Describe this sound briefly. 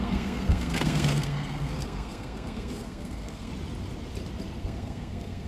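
Road traffic on a wet city street: a steady hiss.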